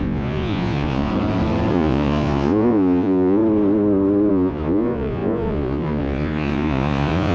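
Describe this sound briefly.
Onboard sound of a 250cc motocross bike's engine at full throttle under load in deep sand, revving up and dropping back again and again with gear changes and throttle.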